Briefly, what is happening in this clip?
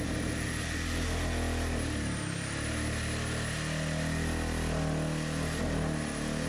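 Corded handheld electric tool running steadily with a high motor whine.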